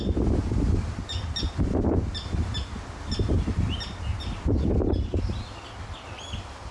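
Birds calling over and over with short, high chirps, while gusts of wind rumble on the microphone, loudest twice in the middle.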